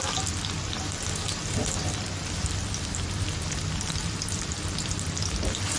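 Sliced onion and chopped tomato frying in hot oil in a stainless steel wok: a steady sizzle with scattered small crackles.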